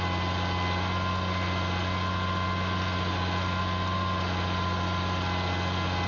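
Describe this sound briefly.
Oliver 77 tractor's six-cylinder engine running steadily under load while pulling a plow through the soil.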